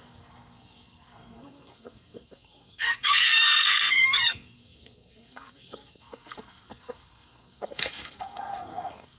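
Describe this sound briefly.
Chickens squabbling.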